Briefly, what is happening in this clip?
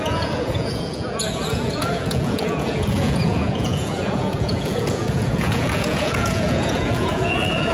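Volleyball play on a wooden sports-hall court: sharp thumps of the ball being hit, blocked and bounced on the floor, amid players' shouts and spectators chatting in a large, echoing hall.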